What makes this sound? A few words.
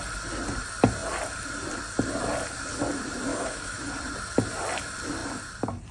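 spoon stirring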